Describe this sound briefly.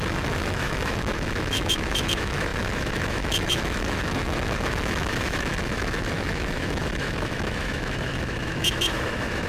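Motorcycle riding at speed.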